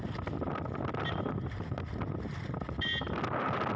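Wind rushing over the microphone with steady vehicle noise underneath, and a short high call or whistle about three seconds in.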